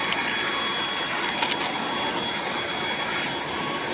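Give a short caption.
Handheld leaf blower running, a steady rushing blast with a thin high whine, blowing debris off the road.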